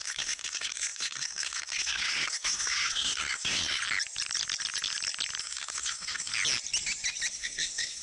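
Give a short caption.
Swiftlet calling sound: a dense, unbroken stream of rapid high chirps and twitters of swiftlets, the kind of call recording played in a swiftlet house to lure the birds in to roost and nest.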